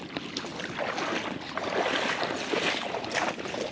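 A small hooked trout thrashing and splashing at the water's surface as it is reeled in close, a busy crackling splash that peaks in the middle.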